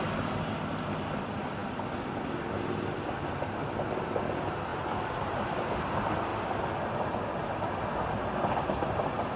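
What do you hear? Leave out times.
A pack of motorcycles and highway traffic heard from a moving vehicle: a steady rush of engine, tyre and wind noise.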